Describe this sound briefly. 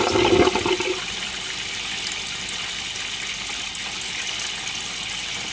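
Kitchen tap running in a steady stream into a metal colander of cut vegetables in a stainless sink.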